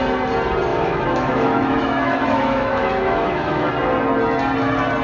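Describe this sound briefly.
York Minster's heavy ring of twelve church bells, cast in 1925, change ringing in full circle. The bells strike one after another in an even, unbroken rhythm as the rows descend and repeat, heard from the ringing chamber below the bells.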